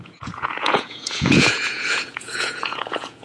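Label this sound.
footsteps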